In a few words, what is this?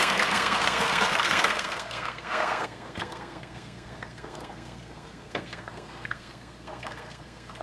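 boiling water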